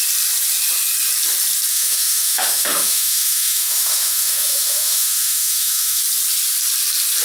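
Steady hiss of a bathroom tap running, with mouthwash being swished and gargled in the mouth, including a short louder gurgle about two and a half seconds in.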